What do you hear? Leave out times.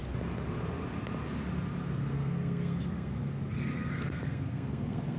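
Domestic cat meowing now and then.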